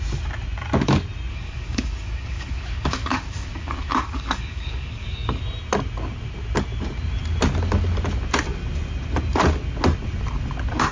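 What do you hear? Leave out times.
Scattered clicks and knocks of hard plastic toy-car wheels being handled and fitted onto the axle of a kids' ride-on car, a dozen or so irregular taps.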